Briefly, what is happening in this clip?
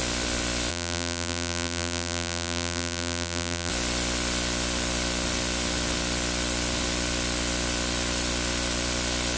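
Steady electrical hum with many fixed tones over an even hiss. It does not change or pulse, so no heartbeat is heard.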